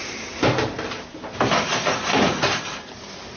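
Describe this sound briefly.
Stainless steel saucepans and kitchen utensils clinking and knocking as they are handled on the stove top.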